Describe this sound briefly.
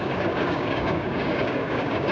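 Jet engine of a swept-wing MiG jet fighter flying a display pass.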